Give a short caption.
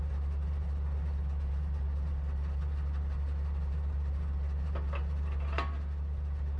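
Log truck's engine idling steadily, with a few sharp metal clanks as the side loader's arms are handled.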